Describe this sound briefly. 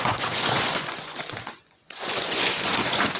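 Plastic courier bag rustling and crinkling as items are pulled out of it by hand.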